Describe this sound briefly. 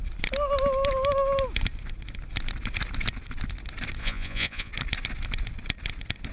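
Four-wheel dog cart rolling over a rough dirt track behind running dogs, its wheels and frame rattling with many quick clicks over a steady rumble.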